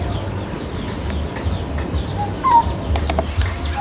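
A bird calling outdoors: a short two-note whistle, the second note higher, repeated about every second and a half. A few sharp clicks come a little after three seconds in, over a low rumble.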